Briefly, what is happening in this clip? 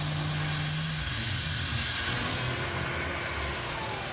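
Tormach CNC mill spindle turning at 5,000 RPM, taking a light edge-break chamfer pass, with a steady hiss from the air nozzle blowing on the cut.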